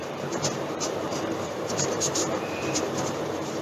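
Pen writing on notebook paper: faint, intermittent short strokes.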